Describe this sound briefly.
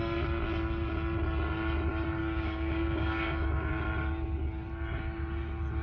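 DLE 20cc single-cylinder two-stroke gasoline engine of a 2 m wingspan RC airplane running steadily in flight, its buzzing drone holding an even pitch.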